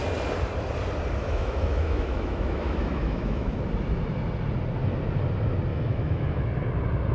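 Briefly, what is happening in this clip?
Airbus A320-214's CFM56 turbofan engines at take-off thrust as the airliner rolls past and lifts off.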